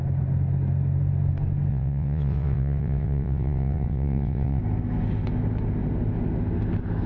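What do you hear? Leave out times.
Tuk-tuk engine running steadily while under way.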